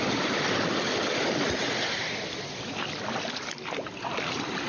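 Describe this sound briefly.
Small waves breaking and washing up onto a sandy shore.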